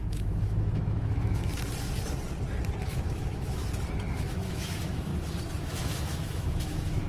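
Bus engine and road noise heard from inside the cabin while it drives: a steady low rumble with a couple of sharp clicks near the start.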